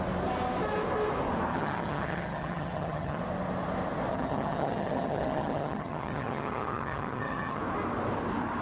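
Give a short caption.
Heavy lorries and cars passing close by, with truck diesel engines running. Truck air horns sound.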